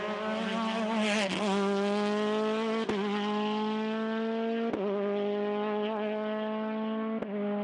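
Ligier JS49 sports-prototype race car accelerating hard up a hillclimb, its engine note climbing steadily and breaking sharply four times as it shifts up through the gears.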